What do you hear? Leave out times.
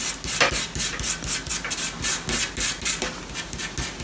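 Fingertips rubbing oil pastel into paper to blend the colours: faint, irregular brushing and scratching strokes.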